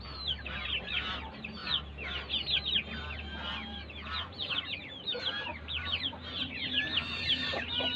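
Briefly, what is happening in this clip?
Aseel chickens calling in their coop.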